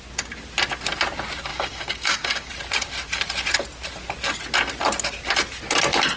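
Socket ratchet wrench clicking in short, irregular runs as a new M6 bolt is run down to snug on a chassis ground lug, with small metal clinks; the densest clicking comes about six seconds in and again near the end.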